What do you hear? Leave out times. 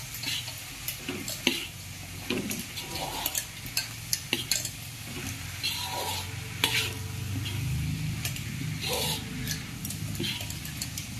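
Vegetables sizzling in a metal wok while a slotted metal spatula stirs them, scraping and clinking against the pan in quick, irregular strokes under a steady hiss.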